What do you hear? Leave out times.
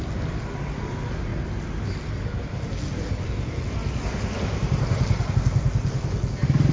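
Street traffic: motorbikes and cars running along the road.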